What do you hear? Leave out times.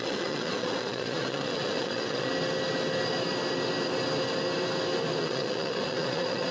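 F/A-18 Super Hornet's twin turbofan jet engines running on the ground: a steady rumble with a high whine that holds.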